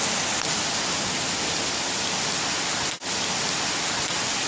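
Steady hiss of heavy rain during a night thunderstorm, with a couple of sharp ticks about half a second in and past four seconds in. The sound cuts out for an instant about three seconds in.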